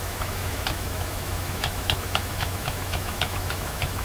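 Light computer-keyboard clicks in an irregular run, mostly in the second half, over a low steady hum.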